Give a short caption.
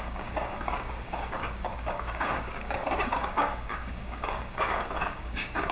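Cocker spaniel puppies' paws pattering and scrabbling on a tile floor as they push a spiky inflatable rubber ball, with scuffs and rubbing squeaks from the ball.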